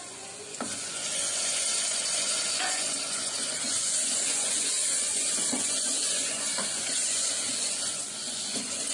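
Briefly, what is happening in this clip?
Raw mutton pieces searing and sizzling in hot oil with fried onions and spices in a pressure cooker, just after going in, stirred with a wooden spatula that now and then knocks against the pot.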